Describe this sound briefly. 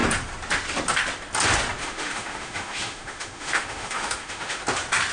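Stiga table hockey game in play: irregular clacks and knocks of the puck and plastic players, with the player rods sliding and rattling in the table.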